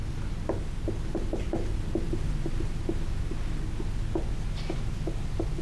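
Dry-erase marker writing on a whiteboard: short, irregular taps and squeaks of the marker tip on the board, several a second, over a steady low hum.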